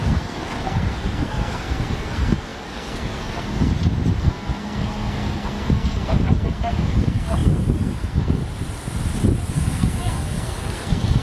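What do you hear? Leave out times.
Wind buffeting the microphone in uneven gusts, a low rumble that comes and goes, with faint voices of people in the background.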